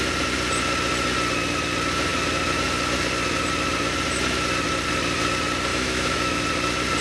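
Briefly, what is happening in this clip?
1991 Honda CBR600F's four-cylinder engine idling steadily, with an even whine over the exhaust note.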